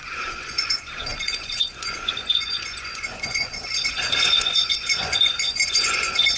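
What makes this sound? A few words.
dog bell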